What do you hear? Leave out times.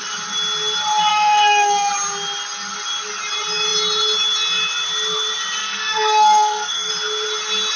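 Handheld router used as the spindle of a DIY CNC machine, running at high speed and cutting a pattern into an MDF panel: a steady high whine over cutting noise. A few times the whine sags in pitch and gets louder as the bit takes a heavier cut.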